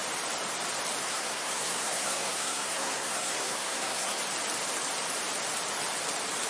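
Heavy rain falling steadily, a dense even hiss, cutting off suddenly near the end.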